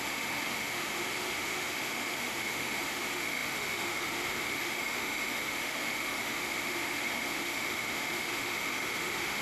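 Vitamix blender motor running steadily, a loud whirring with a constant high whine, puréeing roasted butternut squash and red pepper with water into a thick sauce.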